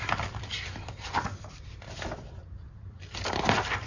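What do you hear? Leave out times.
Paper pages of a spiral-bound notebook being flipped and turned, a run of crisp rustles and flicks.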